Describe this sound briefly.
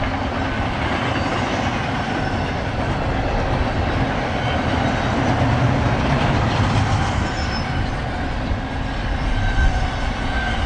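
Double-stack intermodal freight cars rolling past at steady speed: a continuous rumble and rattle of steel wheels on rail that swells and fades slowly, with a faint ringing tone from the wheels coming and going.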